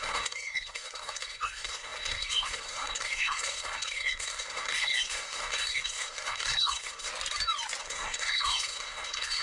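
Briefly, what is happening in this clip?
Cast-iron hand-operated well pump being worked by its lever handle, squeaking rhythmically with each stroke.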